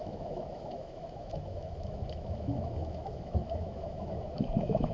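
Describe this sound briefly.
Muffled underwater gurgling of scuba exhalation bubbles from a diver's regulator, heard through an underwater camera housing.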